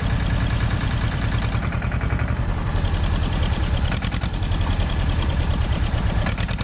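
A small SAME tractor's diesel engine running under way, with a steady, evenly pulsing beat; its note changes slightly about two and a half seconds in.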